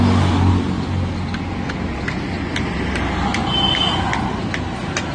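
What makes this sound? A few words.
road traffic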